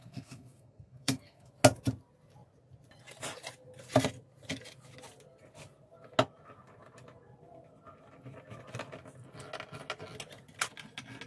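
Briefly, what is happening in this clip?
Clicks and knocks of hand tools and plastic parts being handled and screwed together.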